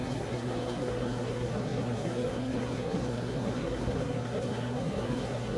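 Steady sound of water circulating through a saltwater aquarium, with a low pump hum underneath.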